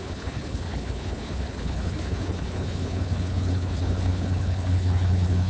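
A low, steady engine hum that grows louder in the second half, over an even background hiss.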